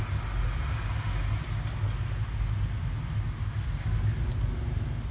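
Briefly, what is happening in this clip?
Steady low hum, with a few faint clicks of small clam shells as a child eats the clams by hand.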